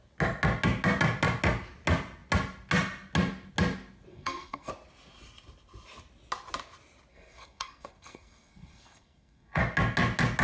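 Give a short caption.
A utensil knocking fast against the side of a container while mixing.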